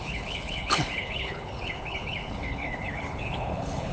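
A small songbird singing a quick run of short, repeated chirping notes, over steady outdoor background noise. One sharp click about a second in.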